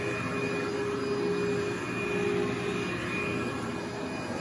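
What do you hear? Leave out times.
Commercial upright vacuum cleaner running over carpet, its motor giving a steady whine that wavers slightly as it is pushed back and forth.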